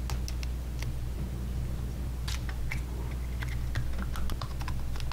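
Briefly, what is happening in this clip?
Small plastic parts of a Nendoroid figure clicking and lightly scraping as its front hair piece is pulled off and the face plate swapped: a faint, irregular scatter of clicks.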